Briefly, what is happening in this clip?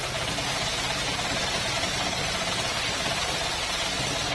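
Engine-driven homemade circular saw bench, its large blade ripping coconut-palm wood into planks: a steady hissing rasp of cutting over the engine's constant drone.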